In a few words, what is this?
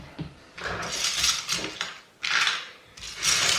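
LEGO bricks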